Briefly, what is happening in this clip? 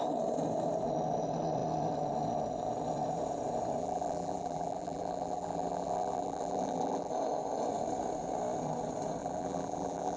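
A man making a helicarrier engine hum with his mouth into a close microphone: a few short breaths.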